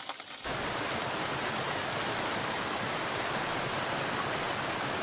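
Water from a borehole jetting onto rock, splattering with a crackle of drops; about half a second in, this gives way to the steady full rush of a waterfall.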